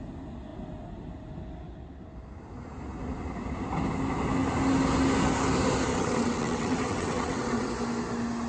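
Meitetsu 6000-series electric train, set 6030, passing as an express. The rush of wheels on the rails swells to its loudest about four and a half seconds in, over a steady low hum that drops a little in pitch as the train goes by.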